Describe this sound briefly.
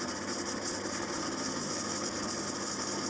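Metal lathe turning a cast-iron flywheel: the spindle runs steadily with the gritty hiss of the tool cutting the iron.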